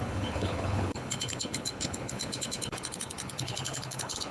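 A spoon stirring mayonnaise and ketchup in a small ceramic dish, clicking lightly and rapidly against the dish as it mixes. The clicking starts about a second in and stops just before the end.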